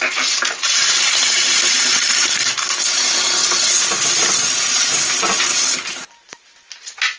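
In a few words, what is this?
rubbing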